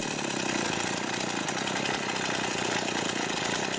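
Stihl MS260 chainsaw's two-stroke engine idling steadily, running well on a newly fitted cylinder and piston.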